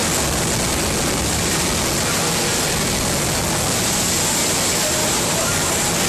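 A jet engine runs steadily at full power with its afterburner lit, giving a loud, unbroken rushing roar. Faint crowd voices sit underneath.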